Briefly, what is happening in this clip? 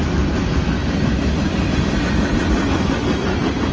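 A freight train passing close by, its cars rolling steadily along the rails in a continuous loud rumble.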